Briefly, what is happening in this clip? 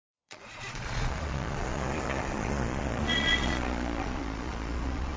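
A motor vehicle engine running with road noise, its pitch rising slowly as it revs.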